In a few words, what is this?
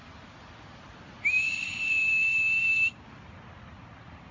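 whistle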